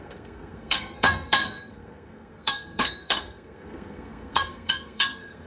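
A screwdriver tapping the steel shell of a new thermal expansion tank, three quick ringing clinks, then the same three-tap pattern twice more, each set under two seconds apart. It is tapped to judge the tank's condition by its ring after refilling.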